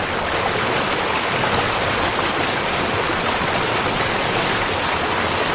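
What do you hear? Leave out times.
River water flowing: a steady, even rush.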